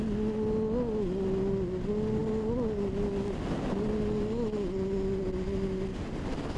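Bajaj Pulsar NS200's single-cylinder engine running at a steady cruise, with wind and road rush. The note lifts slightly now and then and drops out briefly twice, a little past halfway and near the end.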